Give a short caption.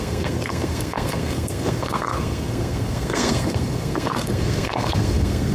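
A black Labrador chewing a treat: faint, irregular crunching and clicking of teeth, with a few louder crunches.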